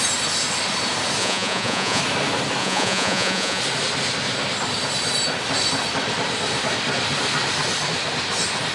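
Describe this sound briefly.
Loaded coal train climbing a grade.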